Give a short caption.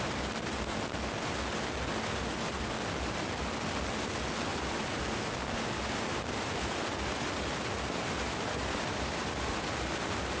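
Steady, even rushing noise with no distinct bangs from the distant fireworks.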